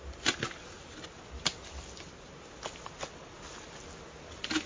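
Hand plastering: wet cement plaster slapped and smeared by hand onto an earthen pit wall, making a few sharp slaps about a half, one and a half and four and a half seconds in, with softer knocks between, over a faint steady hiss.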